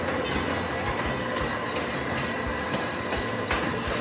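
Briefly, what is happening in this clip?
Industrial band saw running with a steady whine and squeal as frozen tuna is fed through it, over the din of processing-line machinery.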